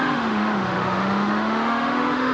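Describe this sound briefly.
Minivan engine revving hard, its pitch rising and falling again and again, while the tyres spin in place in a smoky burnout.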